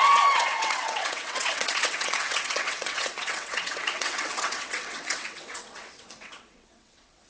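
Audience applauding, with loud whoops and cheers in the first second. The clapping gradually thins out and dies away about seven seconds in.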